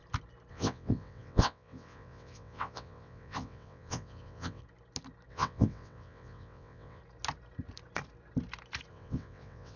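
Black glitter slime being squeezed and poked by fingers, giving irregular sharp wet clicks and pops, about two a second.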